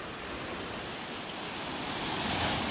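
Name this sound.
ocean waves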